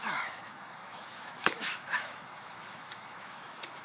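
Rough-and-tumble play on grass: a short vocal sound from one of the players just after the start, then one sharp, loud impact about one and a half seconds in and a couple of smaller knocks.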